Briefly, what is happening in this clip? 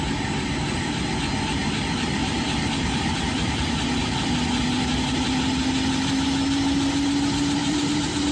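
Airbus H145 helicopter starting up: the whine of its twin turboshaft engines builds and the main rotor spins up, the sound growing steadily louder.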